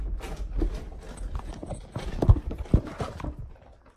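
Irregular knocks and thumps, with the two strongest a little past halfway, from footsteps and a phone being handled and picked up up close.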